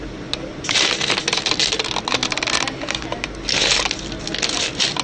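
River snail shells clicking and rattling against one another as a hand rummages through a heaped pile of them, in several bursts of rapid clicks.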